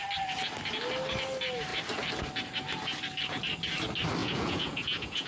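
Animal calls: a short whine rising and falling about a second in, over rapid repeated high chirping.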